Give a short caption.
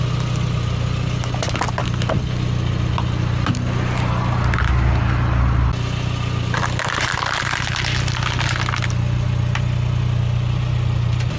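A car tyre rolling over hard plastic objects such as flower pots, pill bottles and a blister pack, cracking and crunching them in several separate bursts of sharp cracks. The car's engine idles steadily underneath.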